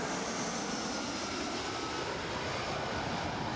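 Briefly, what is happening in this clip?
Airbus A320 jet airliner on final approach passing low overhead: the engine roar and whine build.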